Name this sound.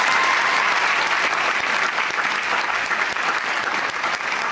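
audience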